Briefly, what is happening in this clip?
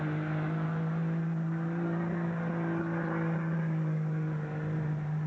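Pickup truck's engine running hard at high, nearly steady revs under heavy load while dragging a truck-pulling sled.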